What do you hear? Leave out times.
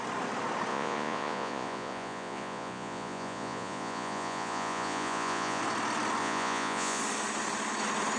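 Class 170 Turbostar diesel multiple unit arriving at the platform.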